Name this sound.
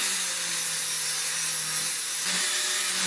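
angle grinder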